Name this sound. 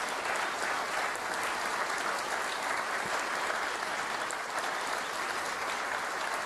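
audience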